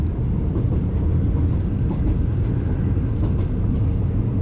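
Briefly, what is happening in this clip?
Steady running noise of a moving Thai State Railway passenger train heard inside the carriage with its window open: an even, low rumble.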